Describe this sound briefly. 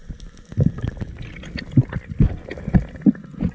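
Muffled underwater sound picked up by a diver's camera: water moving past it, with scattered clicks and low knocks.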